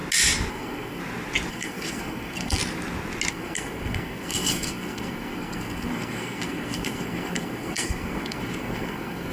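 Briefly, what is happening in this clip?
Plastic clicks and handling noises from an electric hair clipper's detachable adjustable comb guide being worked by hand.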